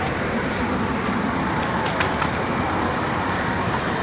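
Steady street traffic noise, a continuous hum of vehicles, with a brief sharp click a little over one and a half seconds in.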